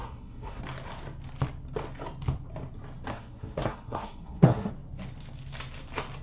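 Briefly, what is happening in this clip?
Shrink wrap crinkling and tearing as a sealed hobby box of trading cards is cut open and its packs handled.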